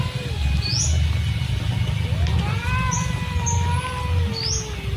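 A cat yowling: the end of one falling call at the start, then one long wavering call of about three and a half seconds, the drawn-out threat call of a cat squaring up to another for a fight. Small birds chirp a few times over it.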